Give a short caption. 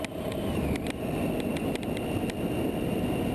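Triumph Tiger 800 XCa's three-cylinder engine running while riding, its pitch drifting slowly, under heavy wind and tyre noise.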